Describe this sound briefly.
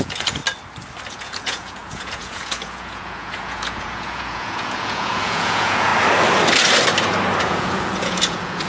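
Extension ladder knocking and rattling as it is set against a wall and climbed, a run of sharp clanks and light metallic jingles.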